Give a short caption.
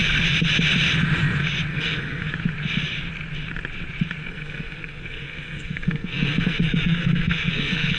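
Rockrider 520S mountain bike rolling fast down a rough gravel track.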